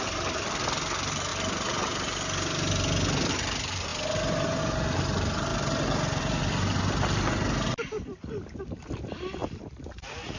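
Outrigger boat's engine running under way, mixed with heavy wind on the microphone and rushing water, a steady low rumble. It stops suddenly about two-thirds of the way through, leaving quieter, patchier outdoor sound.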